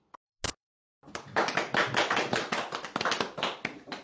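A small audience clapping for about two and a half seconds, starting just over a second in, after one sharp click.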